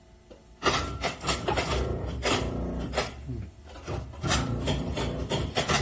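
LEMAS LHF-402E roll bending machine turning a thin metal sheet through its rolls, curling it into a tube. About half a second in, loud irregular metallic clattering and rattling starts as the sheet rides on the rolls, easing briefly around the middle before going on.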